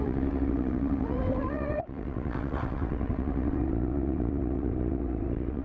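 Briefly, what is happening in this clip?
Motorcycle engine running steadily while riding along, heard through a helmet camera with wind rush on the microphone; the engine is most likely the rider's 1999 Kawasaki ZX-9R Ninja inline-four.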